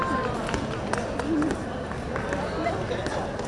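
Open-air crowd ambience: many people talking at a distance, no voice close enough to make out, over steady outdoor background noise, with a brief thin tone just at the start.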